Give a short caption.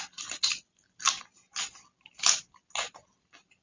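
A person chewing and crunching a mouthful of food eaten by hand, with rice, chicken curry and raw greens on the plate, in many short, irregular bursts.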